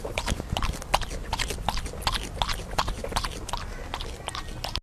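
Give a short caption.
A koala chewing eucalyptus leaves right into a microphone: a fast run of crisp, crunchy clicks.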